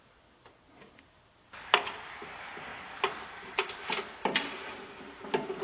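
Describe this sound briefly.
Irregular metallic clicks, clanks and scrapes of hand tools and hardware as a battery is fitted into a steel battery box, its hold-down bar and a cable terminal fastened with a wrench.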